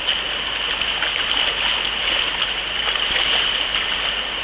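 Shallow stream water running steadily, with small splashes as a hooked brown trout thrashes in the shallows.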